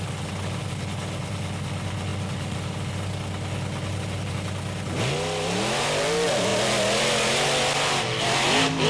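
Two monster truck engines running steadily at the start line, then about five seconds in they launch and race side by side. The engines rev hard and get louder, their pitch rising and falling as they accelerate.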